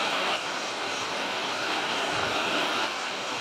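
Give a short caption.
Steady flight-deck background noise of an Airbus A330-300 in flight on approach, an even rushing hiss of airflow around the cockpit.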